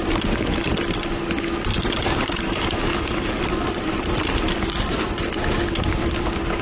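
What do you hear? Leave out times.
Gen3 Flex electric bike riding along a sandy dirt trail: a steady motor whine under many quick clicks and rattles from the bike rolling over the rough ground.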